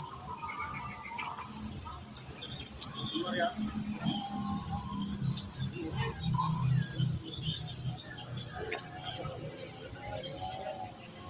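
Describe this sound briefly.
A steady, high-pitched chorus of insects.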